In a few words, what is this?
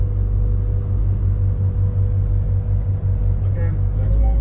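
boat engine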